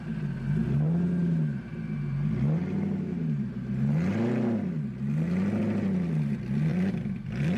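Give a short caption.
A car engine revved over and over.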